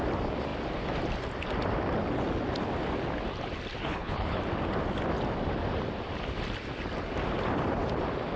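Sea water sloshing and splashing around a carbon-Kevlar sea kayak under way, with wind buffeting the microphone. Scattered small ticks of drips and splashes run through it.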